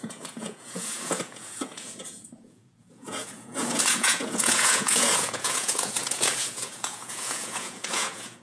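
Sheets of paper rustling as a hand shifts and smooths them on a desk, soft at first, stopping briefly about two and a half seconds in, then louder and more ragged.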